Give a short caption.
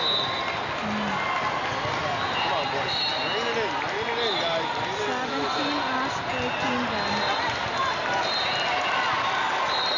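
Busy indoor volleyball tournament hall: a constant babble of many voices from players and spectators, with frequent short high-pitched sneaker squeaks on the sport-court floor and a few sharp ball hits.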